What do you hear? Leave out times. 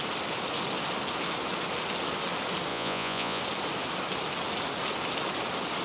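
Steady rain, an even hiss with faint scattered drop ticks.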